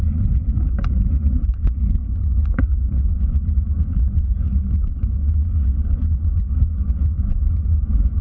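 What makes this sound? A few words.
bicycle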